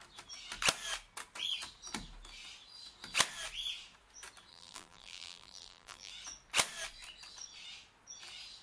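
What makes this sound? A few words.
nail gun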